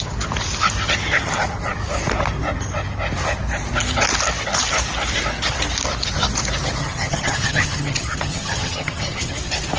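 A German Shepherd panting steadily.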